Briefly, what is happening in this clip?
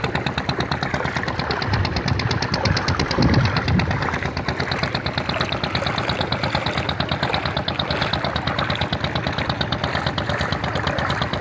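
Boat engine running steadily with a fast, even beat.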